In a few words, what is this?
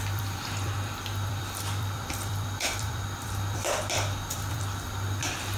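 frying pan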